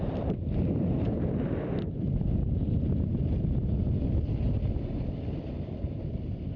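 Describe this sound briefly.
Wind buffeting a GoPro camera's microphone while riding a snowboard downhill, mixed with the board sliding over the snow.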